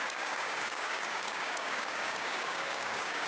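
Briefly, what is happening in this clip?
Audience applauding: dense, steady clapping filling a large hall.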